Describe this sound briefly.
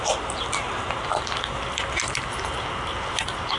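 Watermelon leaves and vines being lifted and turned by hand, giving scattered crisp crackles and clicks at irregular intervals over a steady low hiss.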